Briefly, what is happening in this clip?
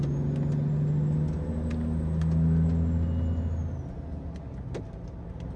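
Peterbilt 379 semi truck's diesel engine running while driving, its pitch stepping between a few levels, with scattered sharp clicks over it.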